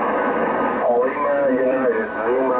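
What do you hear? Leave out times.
A voice received over shortwave single-sideband on a Yaesu ham transceiver, speaking through steady radio hiss in the narrow, telephone-like audio of an SSB receiver. The hiss starts at once.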